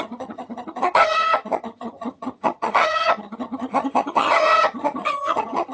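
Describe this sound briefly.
Chickens clucking in a near-continuous string of short calls with brief pauses between them.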